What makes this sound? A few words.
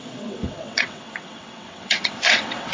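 airsoft gun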